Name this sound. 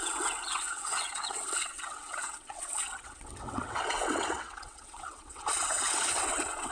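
water splashing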